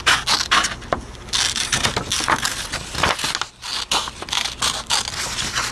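Metal scissors cutting through a sheet of paper, a series of irregular snips as the blades work along a traced pattern line.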